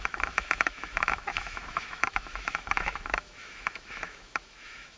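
Irregular crunching and crackling of packed snow underfoot, a quick run of sharp clicks that thins out after about three seconds.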